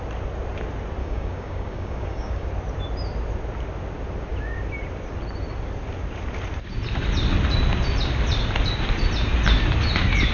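Forest ambience from a trail camera: a steady hiss and low rumble with a few faint short bird chirps. About halfway through it gets suddenly louder, with rapid clicks and rustles of red deer grazing and stepping in the leaf litter right beside the camera, and more bird chirps.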